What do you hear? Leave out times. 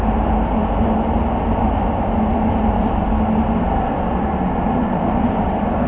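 Downdraft extraction fans of a grated-floor paint prep bay running with a steady rumble and low hum.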